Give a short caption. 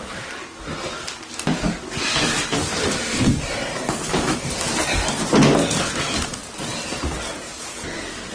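Doors and fittings being handled in a small room: a string of knocks, bumps and rattles.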